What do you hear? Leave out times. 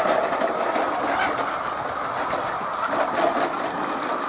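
Steady, dense din of a large flock of hens clucking and calling all at once.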